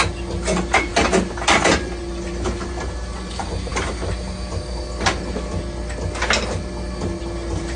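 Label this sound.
dialysis machine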